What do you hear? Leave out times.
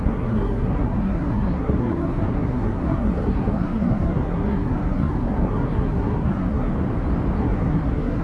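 Steady low outdoor background rumble with faint, scattered high chirps.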